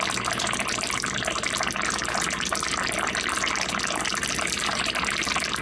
Stirring and simmering sauce on the stove. Tascam dr100 mkiii.
boiling, bubbling, cooking, hot, kitchen, sauce, simmering, stirring, stove, wet